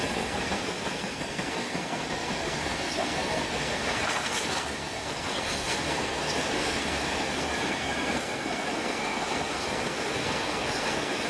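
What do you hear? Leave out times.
Freight cars of a fast-moving mixed freight train rolling past, open hoppers and tank cars.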